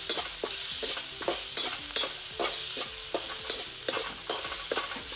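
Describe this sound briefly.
Chopped garlic, ginger and spring onion whites sizzling in hot oil in a wok.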